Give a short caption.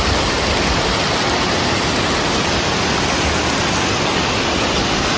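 Steady, even rush of water from Ogawa Falls, a 50-metre waterfall running with little water.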